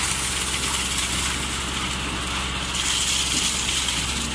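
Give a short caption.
Engine of a concrete pump running steadily as concrete is delivered to a footing pit.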